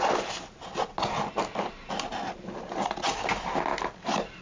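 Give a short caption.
Cardboard packaging being handled and opened by hand: the box is rubbed, tapped and scraped in irregular bursts, and its inner tray slides out of the outer sleeve.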